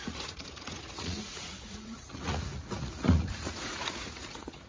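Plastic bags and trash rustling and crinkling as they are rummaged through by hand, with a dull thump about three seconds in.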